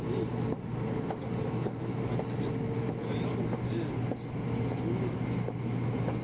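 Steady running noise inside the passenger cabin of an E2 series Shinkansen travelling on the line: a constant low hum under an even rush of noise, with faint passenger chatter in the background.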